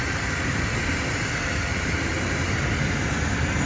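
Steady road noise inside a moving car's cabin, tyres running on a wet highway.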